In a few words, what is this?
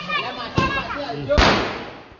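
firecracker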